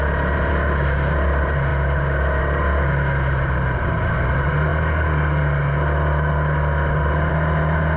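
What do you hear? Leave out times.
Onboard sound of a Formula Vee race car's air-cooled Volkswagen flat-four engine running hard at racing speed.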